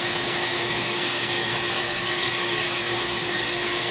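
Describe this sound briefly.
CNC cylindrical grinder straight-grinding a long steel shaft under a flood of coolant: a steady, even machine noise with the hiss of the coolant spray, a constant hum and a fainter higher whine.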